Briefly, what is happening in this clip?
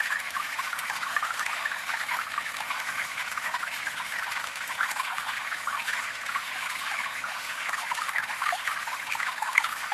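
Gentle stream flowing, a steady trickle of water that never pauses.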